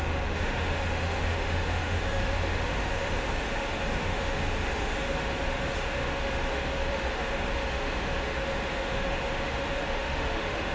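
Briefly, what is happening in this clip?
Steady fan hum with a constant mid-pitched whine and a low rumble that swells and fades, plus a couple of faint clicks.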